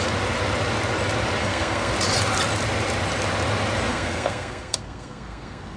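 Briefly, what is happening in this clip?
Thin rice noodles being stir-fried in a stainless steel pan: a steady sizzle with a metal spatula scraping and tossing, and a few sharp clinks of the spatula on the pan.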